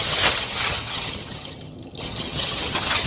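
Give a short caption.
Thin clear plastic produce bag crinkling and rustling as it is handled and opened.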